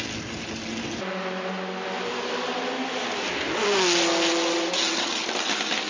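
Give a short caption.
Porsche 908/3's three-litre flat-eight racing engine, first running at a wavering raised idle while the car stands still.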